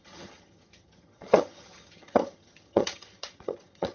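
A short rustle, then about five sharp knocks or taps at uneven intervals in a small room.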